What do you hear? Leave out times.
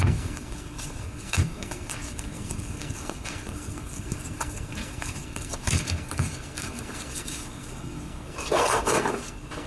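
Trading cards being handled by hand: a few sharp taps and clicks as card stacks are squared and set down on a table.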